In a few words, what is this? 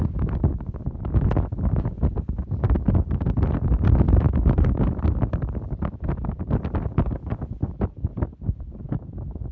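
wind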